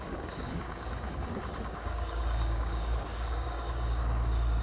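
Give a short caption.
Oliver 1955 tractor's six-cylinder diesel engine running steadily.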